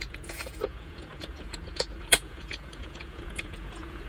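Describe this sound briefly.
Soft, scattered wet clicks and smacks of a mouth eating braised tiger-skin chicken feet.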